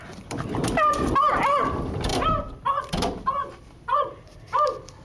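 West Highland White Terrier barking and yipping in short, high calls: a quick crowded run in the first three seconds, then single yips about every half second.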